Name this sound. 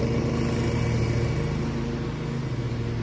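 lawn mower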